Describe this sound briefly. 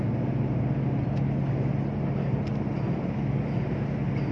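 Steady engine and road noise of a moving vehicle, heard from on board: a continuous low hum over a rushing haze.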